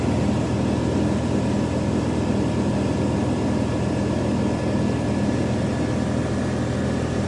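Engine and propeller of a small high-wing light aircraft in cruise, heard from inside the cabin: a steady drone with a regular throb.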